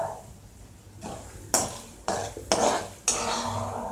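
Metal slotted ladle stirring and scraping chana dal frying in oil in an aluminium kadai, with several sharp clinks of the ladle against the pan in the second half. The dal is being roasted in sesame oil for a tamarind-paste tempering.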